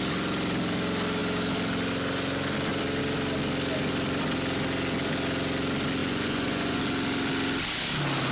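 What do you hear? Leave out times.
Rebuilt air-cooled VW Beetle flat-four engine (a 1300 block with 1600 cylinders and pistons, a sharp cam and CT heads) running bare out of the car at a fast idle.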